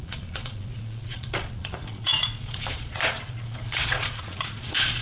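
Thin plastic protective film being peeled off a sheet of FEP release film, crinkling and crackling in short irregular bursts, with a few louder crackles.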